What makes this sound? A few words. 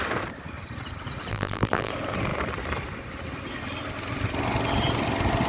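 vehicle wind noise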